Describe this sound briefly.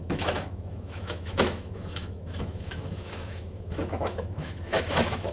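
A blade slitting the packing tape on a cardboard shipping box: irregular short scrapes, rips and taps on the cardboard, over a steady low hum.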